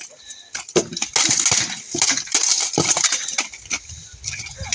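Steel plate armour clanking and metal weapons striking armour during armoured full-contact sparring: after about a second of near quiet, a quick flurry of sharp metallic hits, then scattered lighter clanks.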